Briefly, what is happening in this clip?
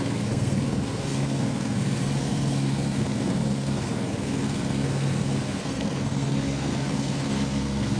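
Eurocopter AS355 F2 Ecureuil 2 (TwinStar) twin-turbine helicopter hovering low: its main rotor and turbines run with a steady, loud drone and hum.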